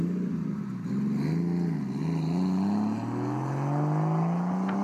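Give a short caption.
Turbocharged Nissan RB30DET straight-six in a Datsun 280Z accelerating hard away, its pitch climbing in three pulls with brief dips between.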